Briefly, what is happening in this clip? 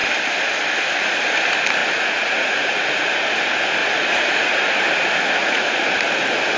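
Heavy rain pouring down in a steady, loud hiss.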